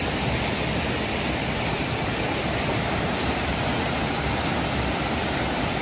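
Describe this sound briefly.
Steady rush of white water from a small waterfall cascading over boulders in a rocky river.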